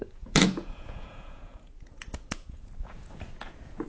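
Light handling noises of a plastic makeup palette compact: a short soft sound about half a second in, then a few sharp clicks spread through the rest.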